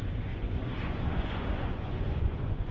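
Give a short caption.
US Coast Guard HC-130J Super Hercules flying past, its four Rolls-Royce AE 2100D3 turboprops and six-bladed propellers running with a steady low propeller hum over a rushing engine noise.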